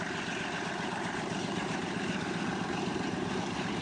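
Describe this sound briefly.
MLW MX627 diesel-electric locomotive running steadily at a station, a continuous engine note with no change in pace.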